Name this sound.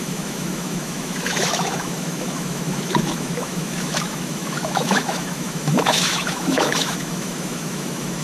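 fish splash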